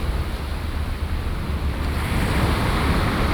太麻里海岸, Taimali Township - Waves
Waves, at the beach